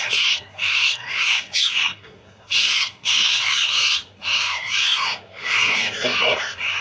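Green ringneck parrot screeching in a string of harsh calls while it is held wrapped in a cloth and pushed into a cage, with shorter rising-and-falling calls near the end.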